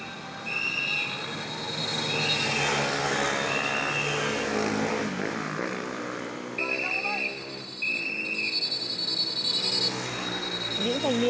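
A whistle blown in short shrill blasts, about one a second, pausing midway and then sounding twice more, over motorbike engines revving with rising and falling pitch.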